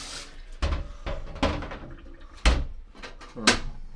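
A running kitchen tap shuts off about half a second in. Then comes a string of about half a dozen knocks and thuds of kitchen cupboard doors being opened and shut and things being handled.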